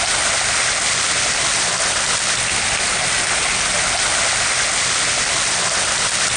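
Steady hiss of splashing water, with a few faint drip-like ticks.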